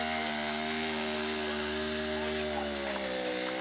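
Sports motorcycle engine held at high revs through a burnout, the rear tyre spinning on the tarmac. The note stays steady, then sags a little near the end.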